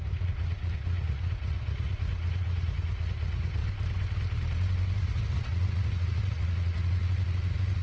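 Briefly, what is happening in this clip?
1979 Honda CB650's air-cooled inline-four engine running at idle.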